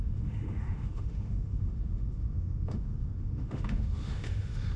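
Steady low rumble with a few sharp clicks, one about three seconds in and a quick cluster just after, from hand tools being handled while a circuit breaker is worked out of the panel.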